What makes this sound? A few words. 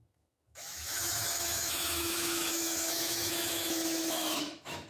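cordless drill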